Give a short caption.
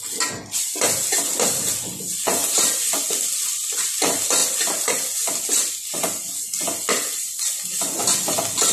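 Onions with crushed ginger and garlic sizzling in oil in a pressure cooker. A metal spoon stirs and scrapes them, knocking against the pot in irregular clicks over the steady hiss.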